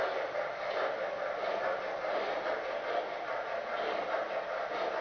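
O-gauge model train running on three-rail track, a steady rolling rumble as its passenger cars pass by and draw away.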